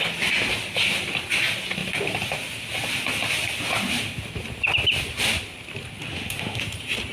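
A group of Muscovy ducklings peeping, thin high chirps overlapping, with a quick run of three sharp peeps about five seconds in. Scattered light taps and clicks of bills pecking at feed in a dish.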